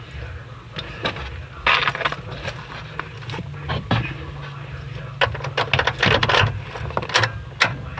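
Car keys jangling, with a rattle and several sharp clicks as the ignition key is turned to the on position. A low steady hum runs underneath.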